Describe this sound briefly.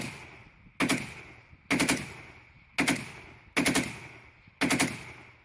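A Kalashnikov-pattern assault rifle fired in single shots.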